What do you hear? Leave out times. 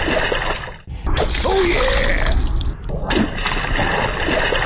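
Wet splattering and squelching as a toy truck's wheels crush soft, slime-filled objects.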